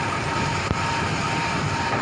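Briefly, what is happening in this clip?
Steady, loud machine-like noise with a few faint steady tones.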